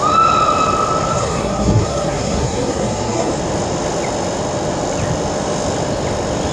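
Ivatt Class 2MT 2-6-0 steam locomotive sounding its whistle as it runs into the station: a very short toot, then one held note of about two seconds. A low thump follows about one and a half seconds in, over a steady low rumble.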